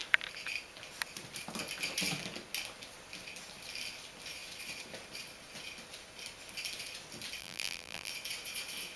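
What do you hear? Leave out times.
Bichon Frisé puppies playing and scuffling on a hard floor: paws and claws clicking and pattering, with scattered sharp clicks.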